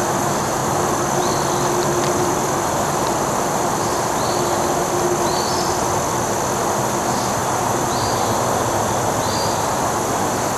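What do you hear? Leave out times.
Insects calling in the fall evening.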